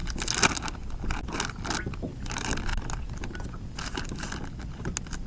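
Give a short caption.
Fishing tackle being rummaged through for a soft-plastic spade-tail jig: irregular clattering, rattling and rustling of lures and plastic packs, with several louder clatters.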